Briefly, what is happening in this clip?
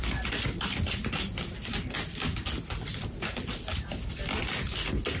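A deck of oracle cards being handled and shuffled: faint, irregular clicks and rustles of card on card.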